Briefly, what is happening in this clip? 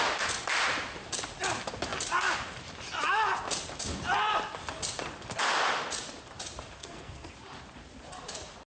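Commotion of a staged fight: repeated thuds, slams and crashes mixed with people's voices.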